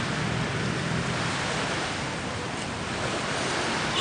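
Small sea waves washing onto a sandy beach, a steady rushing noise with some wind. A brief high-pitched chirp sounds near the end.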